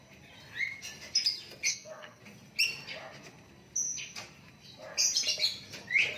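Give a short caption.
Young lovebird chirping in many short, high calls at irregular intervals, some sliding up or down, with a few sharp clicks in between.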